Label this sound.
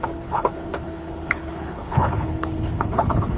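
fishing boat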